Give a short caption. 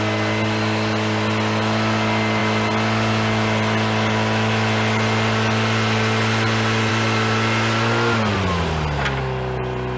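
Wood-Mizer LT40HD sawmill's engine idling.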